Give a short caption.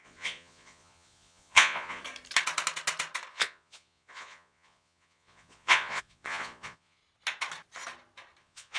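Hand stud crimper punching and locking galvanized steel studs into their tracks: sharp metallic clicks and clacks in bursts of quick strokes.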